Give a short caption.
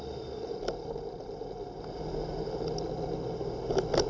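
Motorcycle engine running while riding, a steady drone.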